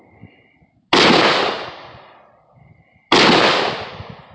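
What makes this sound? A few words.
gunshot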